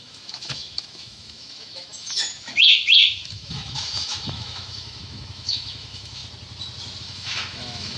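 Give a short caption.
Plastic engine-oil bottle being handled and uncapped over a funnel, with scattered clicks.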